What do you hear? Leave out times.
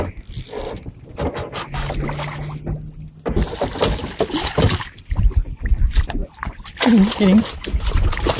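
Fishing reel winding in line with rapid mechanical clicks, and water splashing as a hooked salmon thrashes at the surface beside the boat.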